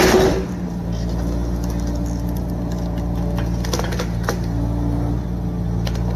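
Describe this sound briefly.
Yanmar SV40 mini excavator's diesel engine running steadily under work.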